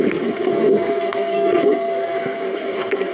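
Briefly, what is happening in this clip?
Sounds aboard a small fishing boat: a steady hum runs throughout.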